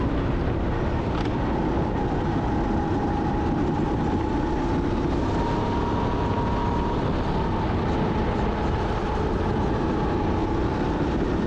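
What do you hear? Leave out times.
Sodi SR5 rental go-kart engine running flat out under racing load, heard from the driver's seat. Its pitch wavers up and down as the throttle is worked through the corners, over a steady rumble of wind and tyre noise.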